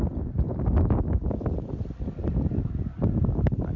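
Wind buffeting the microphone: a loud, gusting low rumble that swells and dips unevenly.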